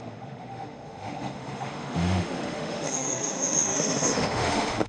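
MAN rally truck driving past close by on a dirt track, engine and tyre noise growing steadily louder as it approaches. The sound cuts off abruptly near the end.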